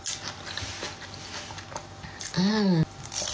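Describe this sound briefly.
Sweet corn on the cob being bitten and chewed close up, with a series of short crunching bites and chewing clicks.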